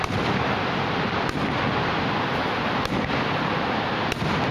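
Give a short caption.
Fireworks bursting overhead.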